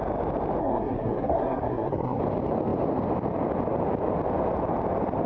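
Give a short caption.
Steady rush of wind over the microphone of a riding cyclist's camera, mixed with road and traffic noise from passing cars.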